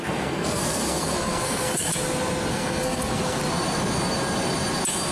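Loud, steady mechanical noise with a few faint steady whines, like machinery running on a factory floor, with a few light clicks.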